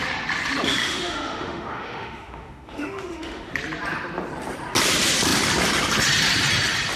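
A loaded barbell with rubber bumper plates dropped from overhead, landing on the floor with a loud thud about four and a half seconds in, followed by a couple of seconds of rattling and echo in a large hall. Voices are heard in the background.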